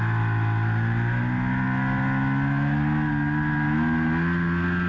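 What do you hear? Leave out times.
2019 Ducati Panigale V4's 1103 cc V4 engine under race use, loud throughout. Its pitch falls as it slows and climbs again as it accelerates, several times over, with steady rushing noise over the top.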